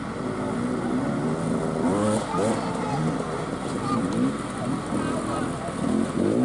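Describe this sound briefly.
Enduro dirt bike engines revving under load as riders climb and jump.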